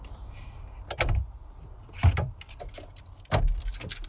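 Three sharp clicking knocks about a second apart as things are handled inside a car, over a low steady hum.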